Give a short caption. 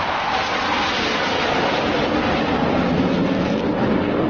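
Jet roar from a formation of KAI T-50 Golden Eagle jets, each with a single turbofan engine, flying past.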